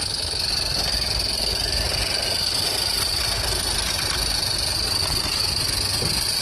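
Steady high hiss from a garden-scale live-steam locomotive running with its coaches, with a few faint clicks.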